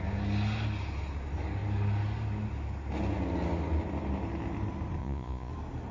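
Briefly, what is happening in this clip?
Semi-truck diesel engines rumbling as a convoy passes.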